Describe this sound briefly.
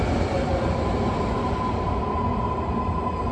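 MARTA rapid-transit train on the tracks at a station platform.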